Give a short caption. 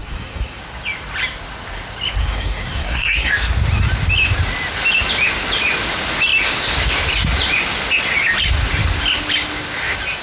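Outdoor ambience of birds chirping and singing, with short high calls and trills throughout and low irregular rumbling noise beneath.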